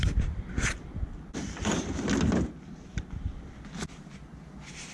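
Fishing gear being handled in a pickup truck bed: a few sharp knocks, then a rough sliding scrape about one and a half seconds in that lasts about a second.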